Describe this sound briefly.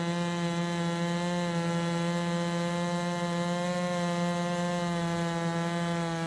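Holzfforma G660 two-stroke chainsaw, a Stihl MS660 clone, running at full throttle on a chainsaw mill with its bar buried in almost 20 inches of cedar.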